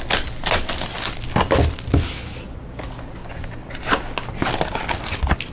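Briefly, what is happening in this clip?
Foil trading-card pack being crinkled and torn open by hand: irregular crackling rustles.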